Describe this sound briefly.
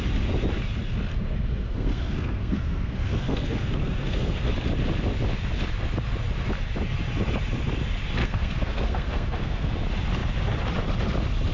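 Wind rushing over an action camera's microphone on a moving mountain bike, with a constant crackle of tyres on dry dirt and gravel and the bike rattling over the bumps.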